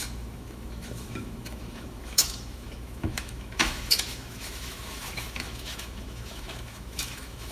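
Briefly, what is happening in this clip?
A metal fork clinking and scraping on a plate in scattered, irregular taps, some with a short ring.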